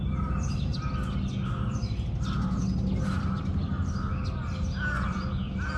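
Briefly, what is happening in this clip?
Crows cawing in runs of short repeated calls, over a steady low background rumble.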